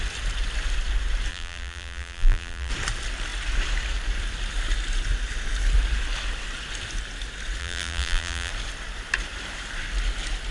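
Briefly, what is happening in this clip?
Fast, flood-swollen river water rushing and splashing around a submerged log, with a low rumble on the microphone and a few sharp clicks.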